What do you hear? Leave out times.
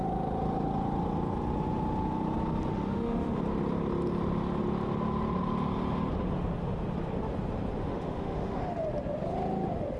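Go-kart engine heard from on board, revving up in long rising sweeps on the straights and falling away as the kart slows for corners, several times over.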